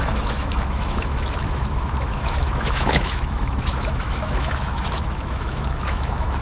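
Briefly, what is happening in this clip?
Choppy river water lapping and splashing against a rocky bank over a low steady rumble.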